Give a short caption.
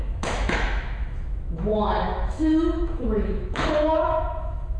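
Dance sneakers stepping, stomping and scuffing on a hard floor: a few separate thumps and scrapes, with a woman's voice between them.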